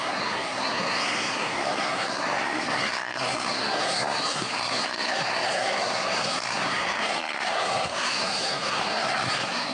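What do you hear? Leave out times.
Radio-control helicopter flying 3D aerobatics: the whine of its rotor and motor rises and falls in pitch as it swoops, flips and passes back and forth.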